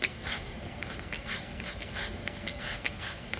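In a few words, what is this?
scratching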